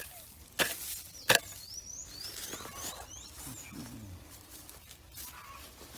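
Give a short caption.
Wooden-handled digging tool chopping into grassy soil.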